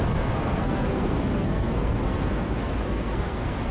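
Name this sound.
ocean waves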